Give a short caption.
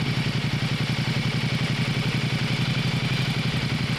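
A motor vehicle engine idling steadily.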